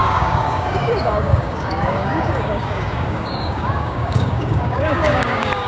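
Indoor volleyball rally: the ball smacked by players' hands and forearms, with a cluster of sharp hits near the end, over players calling out and the chatter of spectators.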